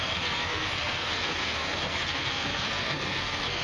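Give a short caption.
A boat's motor running steadily: a continuous even drone with a faint high whine over it.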